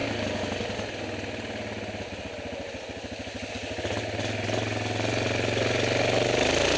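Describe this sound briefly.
Yamaha Grizzly 450 ATV's single-cylinder engine running on a trail.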